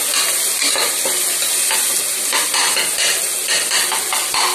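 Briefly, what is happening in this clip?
Chicken and masala sizzling as they fry in a metal pot, with a spoon stirring and scraping against the pot in frequent, irregular strokes.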